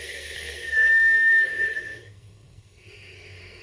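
A steady, high-pitched whistle of breath drawn in over the tongue in the whistling sitali pranayama breath. It is a single held note from about a second in, lasting just over a second, with airy breath noise around it. A soft breath follows near the end.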